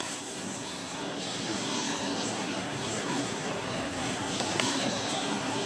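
Steady outdoor background rumble with a few faint, short bird calls over it.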